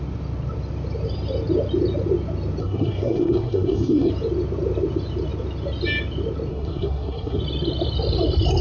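Distant Sumitomo SH350 hydraulic excavator working, heard faintly as a steady low diesel drone with scattered knocks and rattles as it digs and swings. A high hiss swells up from about seven and a half seconds in.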